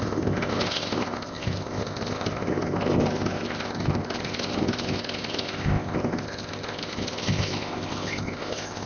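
Fishing boat's engine running steadily, with water rushing and splashing in the wake at the stern.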